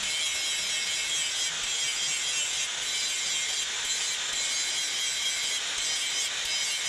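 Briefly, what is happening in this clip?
Handheld electric angle grinder with an abrasive disc grinding the steel of an axe head, a steady, loud, high hiss of disc on metal.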